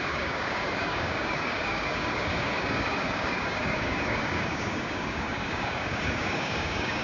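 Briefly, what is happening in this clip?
Sapporo 3300-type streetcar running past on street track: a steady rumble of wheels on rails and running gear.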